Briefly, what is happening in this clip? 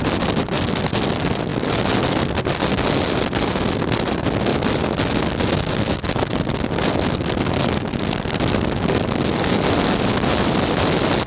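Motorcycle riding at road speed, heard from a bike-mounted camera: steady wind noise on the microphone mixed with engine and road noise.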